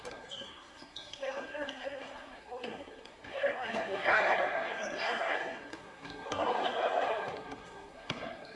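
A basketball being dribbled on a hardwood gym floor, with players' and spectators' voices and short high squeaks during live play, all echoing in the gym.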